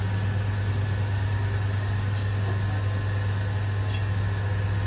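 Electric chicken-cutting machine with a circular blade running, its motor giving a loud, steady, even hum. Two faint ticks come about two and four seconds in.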